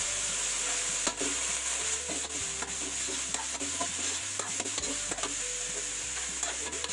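Broccoli, red bell pepper and onion sizzling in oil in a metal wok over a strong fire, as a metal spatula stir-fries them. A steady hiss runs under frequent irregular scrapes and clicks of the spatula against the wok.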